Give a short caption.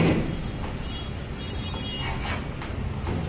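Chef's knife chopping a carrot on a plastic cutting board: three sharp knocks of the blade on the board.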